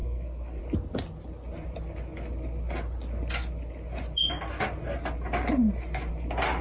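Disposable aluminium foil baking pan being handled: scattered light crinkles and clicks of the foil, growing busier near the end.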